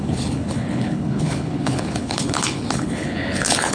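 Foil wrapper of a Pokémon card booster pack crinkling as it is handled: a few light crinkles a little past halfway, then louder crinkling and tearing near the end as the pack is torn open.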